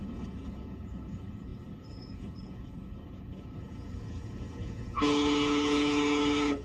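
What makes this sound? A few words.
bus horn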